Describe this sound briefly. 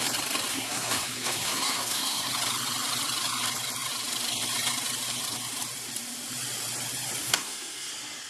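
Drill press running steadily with an 11/32 inch bit boring into a wooden handle held in a jig.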